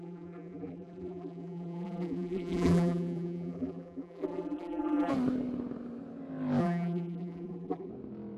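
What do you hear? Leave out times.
Sport motorcycles passing one after another through a curve, their engines rising and falling in pitch as they go by.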